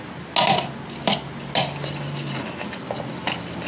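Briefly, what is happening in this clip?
Irregular handling noise of hands and needle-nose pliers working on a metal heat-lamp head: scattered clicks, light taps and rubbing as wires are pulled through the insulating tubes.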